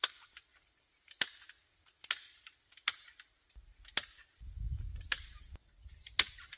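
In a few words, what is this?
knocking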